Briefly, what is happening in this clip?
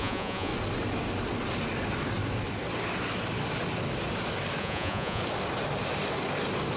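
Jet aircraft engines running loud.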